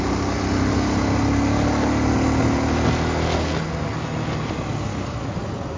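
Dirt bike engine running steadily under throttle while riding in traffic, then easing off about three and a half seconds in.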